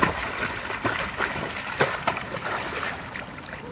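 A swimmer splashing in a pool: water churning and sloshing, with a few sharper splashes through it.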